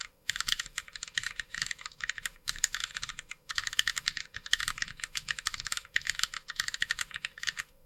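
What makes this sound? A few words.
mechanical keyboard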